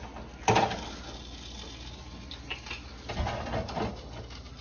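Metal tongs clattering against a deep fryer's wire basket, one sharp clack about a second in and a few softer knocks near the end, over a quiet steady hiss of frying oil.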